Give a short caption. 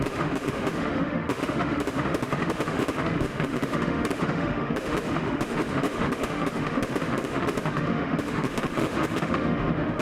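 Many fireworks going off at once: a near-continuous rattle of bangs and crackles from aerial shells.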